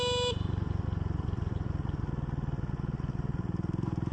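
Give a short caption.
Motorcycle engine running under way, with a steady low drone whose note shifts a few times with the throttle.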